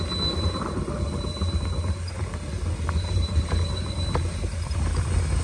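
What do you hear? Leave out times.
Mountain bike descending a dirt trail: a steady low rumble of wind and tyres, with frequent knocks and rattles as the bike hits bumps and roots.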